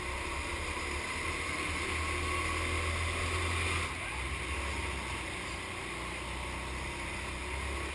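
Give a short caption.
Go-kart engines running hard around a track, the engine note rising and falling steadily.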